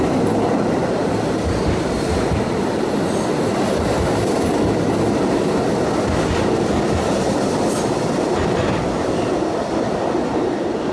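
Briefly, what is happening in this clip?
Kawasaki R68A subway train pulling out of an underground station and picking up speed as its cars run past.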